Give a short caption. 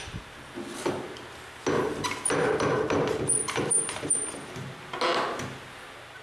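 Irregular knocks and clicks of hard parts being handled against a laser-cut steel plate, as a blue one-handed bar clamp is set on it.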